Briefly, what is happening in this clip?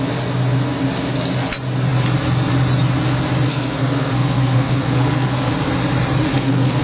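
Steady rush of air with a low hum from a laboratory fume hood's exhaust fan.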